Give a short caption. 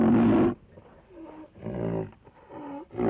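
A squirrel's rapid chattering calls: one long pulsed call.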